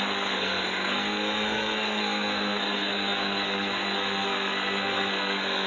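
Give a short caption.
Chinese scooter's small single-cylinder engine running.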